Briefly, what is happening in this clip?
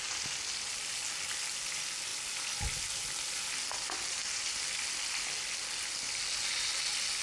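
Flour-coated chicken breasts shallow-frying in hot oil in a frying pan, a steady sizzle.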